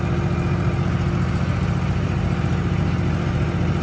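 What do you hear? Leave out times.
Tractor engine running steadily under load while driving the fan of a Jacto Arbus 2000 air-blast sprayer, which is blowing spray into the crop.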